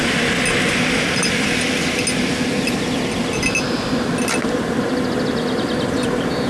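Scattered faint jingling of a small bell, like those worn by scent hounds hunting hare, with one sharper clink about four and a half seconds in, over a steady hiss and low hum.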